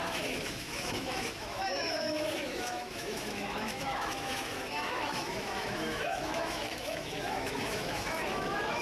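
Many people talking at once in a crowded hall, children's voices among them: a steady hubbub of overlapping chatter.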